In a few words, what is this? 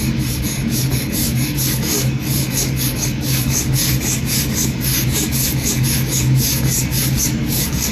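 air blower bulb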